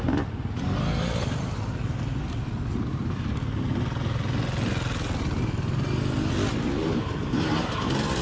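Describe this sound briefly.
Dirt bike engine running close to a helmet-mounted microphone, its pitch rising and falling with the throttle as the bike rides over rocky trail, under a steady rushing noise.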